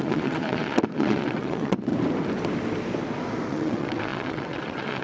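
Aerial fireworks exploding: three sharp bangs about a second apart at the start, then one more near the end, over a steady rushing background noise.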